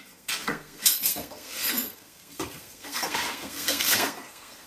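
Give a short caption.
Hammer knocking on steel acrow props.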